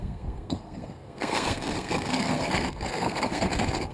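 A plastic bag crinkling and rustling as it is handled and twisted closed, starting about one and a half seconds in.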